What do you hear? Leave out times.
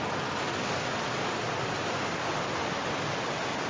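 Steady rushing water: an even, unbroken hiss.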